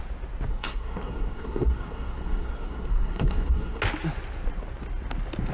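Footsteps in snow: an irregular series of crunches and short sharp cracks, about one or two a second.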